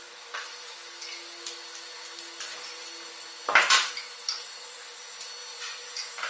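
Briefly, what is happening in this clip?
Metallic clinking and rattling from the hand-cranked turning gear of an 1895 Worth Mackenzie triple-expansion steam engine, its gears and pinion meshing with the flywheel teeth as the engine is turned over by hand.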